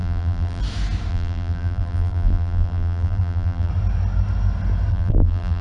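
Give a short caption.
Diesel freight locomotives of an approaching Union Pacific train, a steady heavy low rumble.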